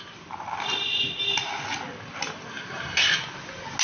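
A spoon scraping boiled chickpeas off a plate into a bowl: scattered soft scrapes and clicks as the chickpeas slide and drop, with one sharp click about four seconds in.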